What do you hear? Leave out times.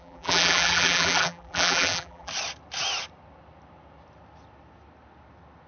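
Cordless impact wrench with a 15 mm socket hammering loose the four bolts that hold the transmission mount to the cross member.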